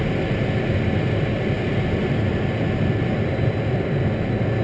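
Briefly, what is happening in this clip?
Steady cockpit noise of an Eclipse 500 light jet in flight: the rush of its twin Pratt & Whitney PW610F turbofans and airflow over the airframe, with a few faint constant tones in the hum.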